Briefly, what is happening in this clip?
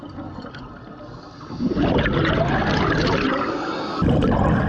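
Water noise picked up by an underwater camera, rushing and gurgling around the housing.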